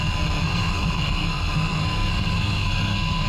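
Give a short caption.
Kawasaki Ultra 150 jet ski's three-cylinder two-stroke engine running steadily under way.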